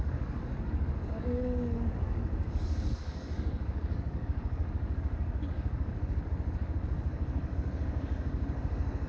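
Honda Monkey 125's air-cooled single-cylinder four-stroke engine idling steadily with the bike at a standstill, a low, even pulse.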